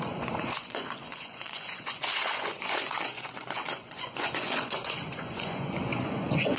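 Foil wrapper of a Pokémon TCG Cosmic Eclipse booster pack crinkling in the hands as it is opened and the cards are pulled out: a run of quick, irregular crackles and rustles.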